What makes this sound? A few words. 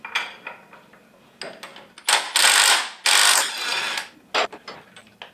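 impact wrench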